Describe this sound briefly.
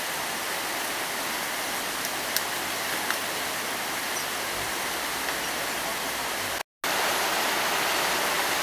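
A rocky mountain stream rushing steadily over boulders.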